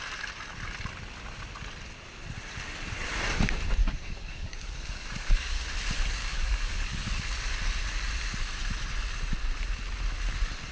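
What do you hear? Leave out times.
Volkswagen Amarok pickup driving on a dirt track.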